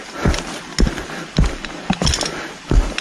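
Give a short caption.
Footsteps of a hiker walking down a dirt-and-rock trail littered with dry leaves and twigs.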